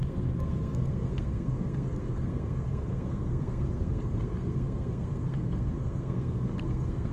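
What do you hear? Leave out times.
Steady low rumble of engine and tyre noise heard inside a moving car.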